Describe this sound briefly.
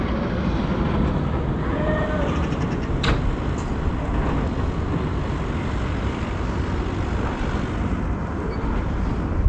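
Steady low rumble of outdoor city ambience.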